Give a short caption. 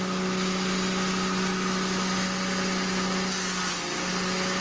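Small petrol engine driving a grass chopper, running steadily at high speed.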